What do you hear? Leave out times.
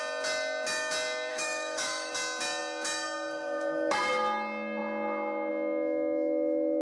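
Three swinging bronze church bells ringing close up in the bell chamber.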